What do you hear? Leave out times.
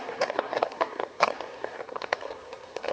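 Chrome vinyl wrap film crackling and popping irregularly as it is lifted and stretched over a grille, its adhesive snapping free of the surface while wrinkles are worked out.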